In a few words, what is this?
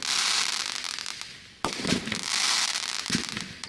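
firework cake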